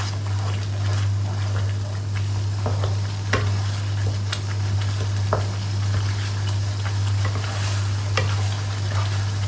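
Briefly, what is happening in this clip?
Blended chili paste frying in oil in a wok, sizzling with scattered small pops, and a wooden spatula stirring through it, over a steady low hum.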